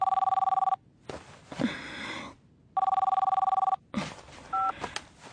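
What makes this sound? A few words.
telephone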